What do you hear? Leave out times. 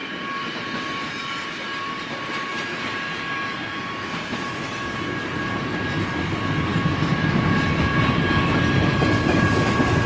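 Double-stack intermodal container train rolling past.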